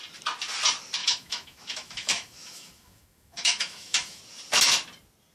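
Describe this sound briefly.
Three-section aluminium loft ladder being slid up and folded away.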